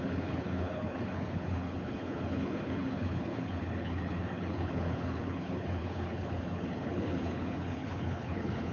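Freight train rolling by: a steady low rumble of wheels on rail that holds even throughout.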